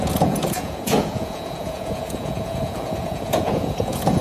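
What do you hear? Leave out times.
Hinge-making stamping machinery: a steady motor hum, broken by sharp metal clanks at irregular intervals, about a dozen in all.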